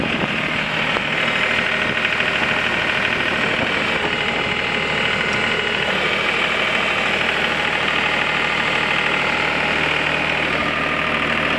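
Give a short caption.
John Deere 5310N tractor's three-cylinder diesel engine idling steadily.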